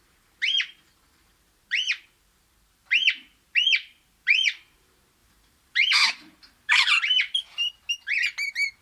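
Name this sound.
parrot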